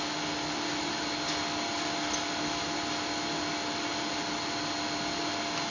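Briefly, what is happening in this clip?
Steady whirring of a fan-driven electric appliance, an even hiss with a constant hum.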